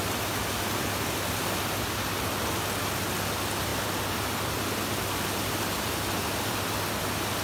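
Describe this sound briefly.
River water rushing over rapids close by: a steady, unbroken wash.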